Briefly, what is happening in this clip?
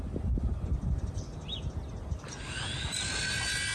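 Dogs tussling, with light thumps and a couple of short high squeaks.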